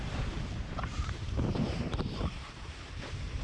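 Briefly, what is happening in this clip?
Wind buffeting the microphone over the rushing hiss of water spray from a kiteboard planing across choppy water.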